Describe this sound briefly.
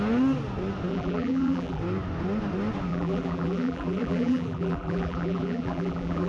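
Ski-Doo Summit X snowmobile's turbocharged two-stroke engine running steadily.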